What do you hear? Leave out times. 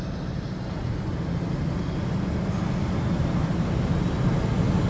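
Tesla Model S Plaid at full acceleration down a drag strip, heard from inside the cabin: a thin electric-motor whine climbs in pitch while road and wind noise swell into a steady loud rush.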